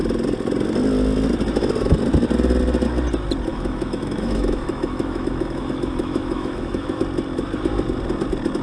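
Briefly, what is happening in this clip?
Dirt bike engine running while riding a gravel trail, its pitch rising and falling with the throttle, with rattling clatter from the ride over loose stones.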